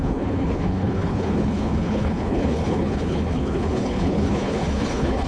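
Tosaden streetcar running along street track, heard from inside the car: a steady low rumble of wheels on rail and a faint hum from the running gear.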